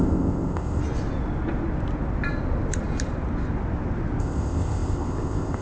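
Steady low rumble of distant motor traffic, with a short chirp and then two sharp clicks about halfway through.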